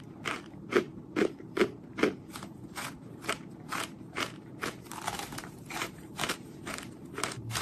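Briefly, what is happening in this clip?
Chunks of compressed starch bitten and chewed close to the microphone.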